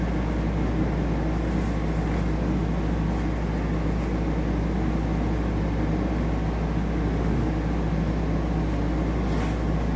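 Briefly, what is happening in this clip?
Steady low machine hum that does not change, with a few faint, brief rustles of seat-cover fabric being worked by hand.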